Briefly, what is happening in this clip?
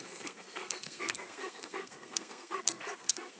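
A German shepherd-type dog panting quickly from play.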